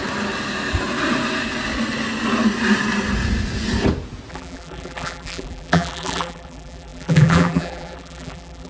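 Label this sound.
taping knife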